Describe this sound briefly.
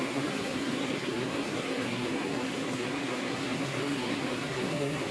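Steady machine hum with a few steady tones, like a fan or air-conditioning unit running, with no change in level.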